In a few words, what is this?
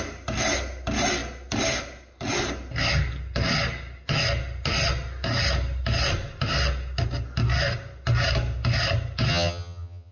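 file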